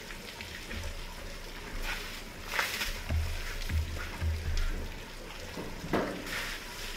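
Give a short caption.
Water from a garden hose splashing into a bucket and puddle.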